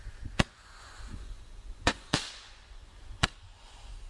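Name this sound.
Roman candle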